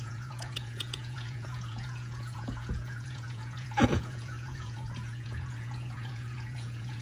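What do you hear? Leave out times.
Steady low hum with a faint hiss, and scattered light taps and knocks.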